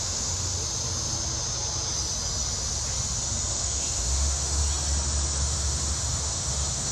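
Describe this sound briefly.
A steady, shrill insect chorus drones high, swelling and fading in long waves, with a low rumble underneath.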